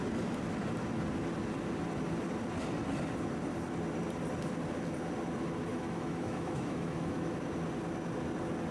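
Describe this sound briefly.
Electric commuter trains in the station: a steady, loud running noise with a low hum and no sharp strikes.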